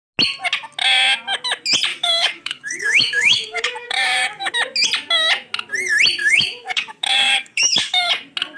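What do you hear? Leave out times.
Male Indian ringneck parakeet calling nonstop: a rapid run of squawks, chirps and quick whistled glides, with snatches of mimicked talking.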